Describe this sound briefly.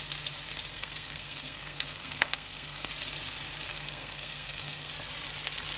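Minced garlic and onion sizzling in oil in a wok, stirred with a metal spatula that clicks and scrapes against the pan.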